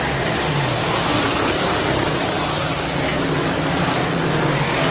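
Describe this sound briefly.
A pack of dirt-track modified race cars running at speed. Their V8 engines rise and fall in pitch and loudness as cars pass.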